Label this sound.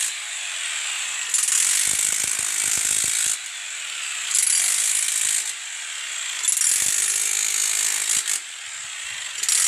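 pipe-fitting tool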